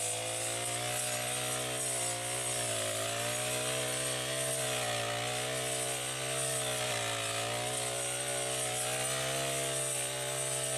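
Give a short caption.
Backpack four-stroke brush cutter running at high revs with a round wood-cutting saw blade fitted, cutting through thick grass.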